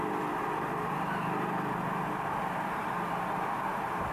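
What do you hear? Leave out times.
Steady highway traffic: cars and trucks passing at speed, tyres and engines blending into a continuous noise.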